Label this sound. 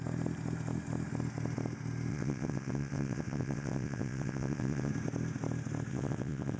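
car engine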